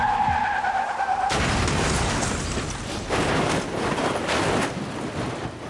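Car tyres squealing in a skid, cut off about a second in by a sudden loud crash, followed by several more sharp crunching impacts that die away.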